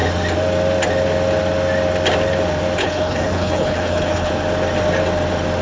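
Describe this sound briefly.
Moffett truck-mounted forklift running and turning.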